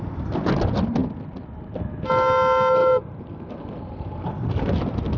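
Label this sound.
vehicle horn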